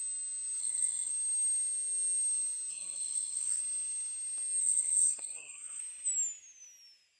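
Small gas-turbine engine of an RC helicopter running with a steady high whine, then shut down about six seconds in: the whine glides down in pitch as the turbine spools down and the noise fades away.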